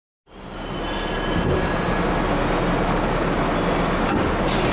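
Interior noise of a Kawasaki R62 subway car beside a station platform. Steady train noise fades in with a thin high whine, which stops about four seconds in, and a couple of sharp knocks follow.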